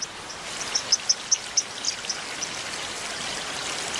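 Mountain torrent rushing over rocks, a steady wash of water, with a quick run of short high-pitched ticks in the first couple of seconds.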